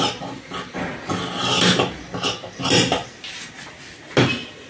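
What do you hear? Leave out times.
Large dressmaking shears cutting fabric on a table: a handful of sharp metallic snips and clicks of the blades at irregular intervals, with soft rustling of the cloth between them.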